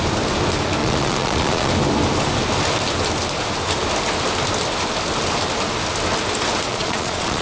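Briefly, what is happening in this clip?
Heavy rain pouring steadily onto roofs, pavement and foliage, with low rumbles of thunder.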